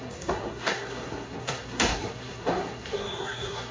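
A few sharp knocks and clatters of kitchen cupboards and cookware being handled while the steamer tray is looked for, the loudest about two seconds in, over a low steady hum.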